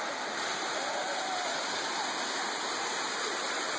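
Ocean surf breaking and washing up the beach in a steady rush, with faint voices of people in the water.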